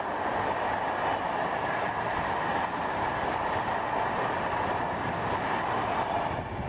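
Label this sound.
freight train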